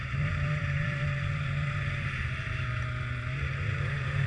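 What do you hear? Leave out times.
Snowmobile engine running steadily at low speed.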